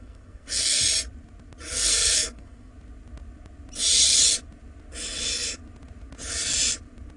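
Barn owl nestlings giving five harsh, hiss-like calls, each about half a second long, spaced roughly a second apart.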